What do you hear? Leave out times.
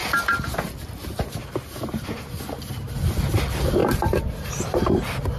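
A spin-on John Deere oil filter being unscrewed by a gloved hand.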